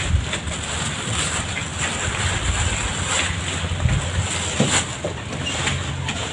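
Wind buffeting the microphone in an uneven low rumble over open-air background noise, with a few short sharp clicks.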